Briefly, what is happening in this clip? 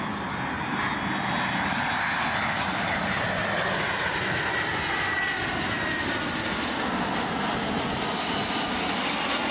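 Jet airliner on its landing approach passing low overhead. Its engine noise swells and peaks with a high whine that falls in pitch as it goes by.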